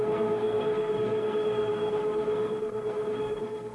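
Helicopter in flight heard as a steady, even-pitched whine over a faint hiss, with no audible rotor beat.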